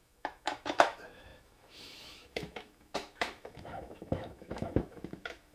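Tools and small items knocking and clattering on a wooden workbench as they are picked up, moved and set down: a quick run of knocks about a second in, a brief scrape around two seconds, then more scattered knocks, the heaviest about five seconds in.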